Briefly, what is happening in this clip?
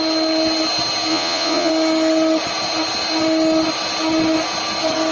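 CNC router spindle running with a steady high whine as its V-bit engraves a pattern into wood, with a hiss of cutting noise.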